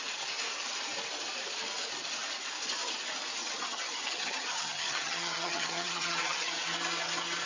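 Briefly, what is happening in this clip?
Water gushing steadily from an inlet jet into a shallow pool that is still being filled, a constant splashing rush.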